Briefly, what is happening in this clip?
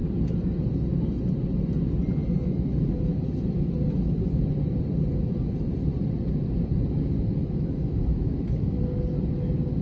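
Steady low rumble inside an Airbus A320 cabin as the jet taxis slowly to the gate, its engines at idle and the cabin air running, with a few faint clicks.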